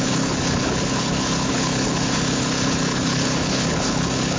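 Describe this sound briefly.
MasterCraft X2 ski boat's inboard engine running steadily at towing speed, with the hiss of rushing wake water.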